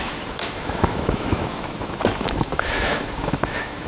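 A single sharp knock of a boat's cockpit hatch lid being shut at the start, followed by a few faint taps and soft knocks as a seat cushion is set back down and feet shift on the deck.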